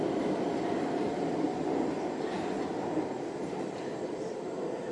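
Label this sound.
train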